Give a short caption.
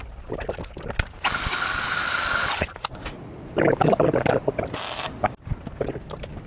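Metal clanks and ratcheting clicks as a hydraulic porta-power jack and pry bars shift a steel dump bed on a truck frame.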